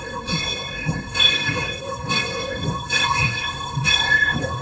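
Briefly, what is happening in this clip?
Steam locomotive No. 40 of the New Hope & Ivyland rolling slowly in with its bell ringing steadily in regular strokes.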